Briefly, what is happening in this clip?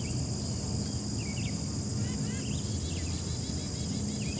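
Steady, high-pitched insect chorus trilling without a break, with many short chirps scattered through it.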